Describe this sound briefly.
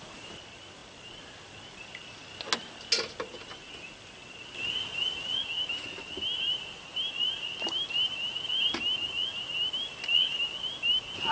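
Rustling and knocking from fish and tackle being handled.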